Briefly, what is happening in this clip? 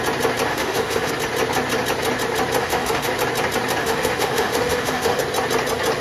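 A 14-inch PCD flycutter on a vertical milling machine, spinning at about 600 RPM and taking a cut across an aluminum engine-block deck at maximum table feed: a rapid, regular ticking of the insert striking the metal over a steady machine hum.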